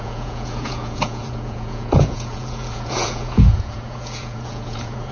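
Two sharp knocks, one about two seconds in and one about a second and a half later, as heavy metal parts of a Meyer plow pump motor (the armature and motor housing) are handled and set down on a workbench, with a lighter click before them over a steady low hum.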